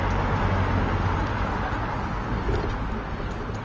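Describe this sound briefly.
A car driving past on the street.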